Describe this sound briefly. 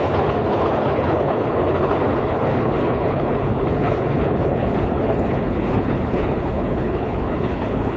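JR Kyushu KiHa 220 diesel railcars running past: a diesel engine drone with the wheels rumbling on the rails.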